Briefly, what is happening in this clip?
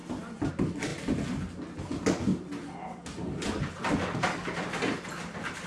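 German Shorthaired Pointer puppies play-fighting, with yips, short barks and whimpers.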